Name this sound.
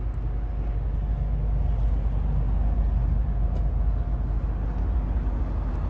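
background noise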